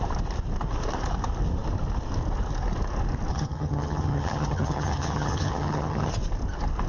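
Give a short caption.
Lapierre Spicy 316 mountain bike running fast down a rough dirt downhill track: a steady low rumble of tyres and suspension, with many small clicks and knocks from the chain and frame over the bumps.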